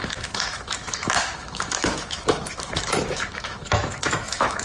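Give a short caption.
Small poodles eating dry kibble from ceramic bowls: continual irregular crunching and chewing, with teeth and muzzles clicking against the bowls.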